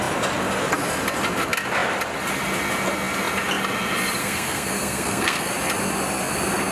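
Truck assembly plant floor noise: a steady machinery hum under a hiss of running equipment, with scattered clicks and clatter of power tools.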